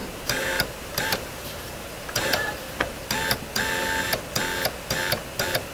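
Electric linear actuator motor of a La-Z-Boy power recliner run in short jogs: about ten brief, faint spells of steady hum of varying length, each starting and stopping with a click, as the actuator is extended a little at a time.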